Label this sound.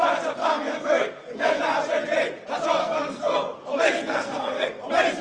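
group chant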